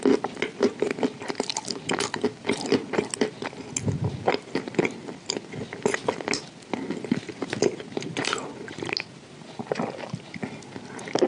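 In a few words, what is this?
chewing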